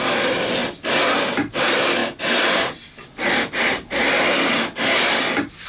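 A long metal sanding beam faced with 250-grit stick-on sandpaper stroked back and forth over the frets of an electric guitar neck. There are about ten sanding strokes, each about half a second long with short pauses between. This is fret levelling: the high frets are being ground down flat.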